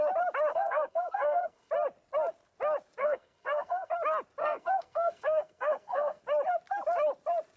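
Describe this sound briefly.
Beagles baying while running a rabbit: rapid, overlapping barks from several hounds.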